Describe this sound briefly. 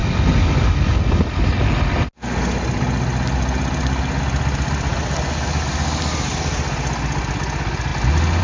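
Vintage open-top car's engine running as it drives past, with wind on the microphone.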